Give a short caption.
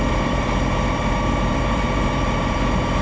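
John Deere 2032R compact tractor's three-cylinder diesel engine running steadily at working speed, driving its 60-inch front-mounted snowblower as it throws snow. The drone holds even, with no change in pitch or level.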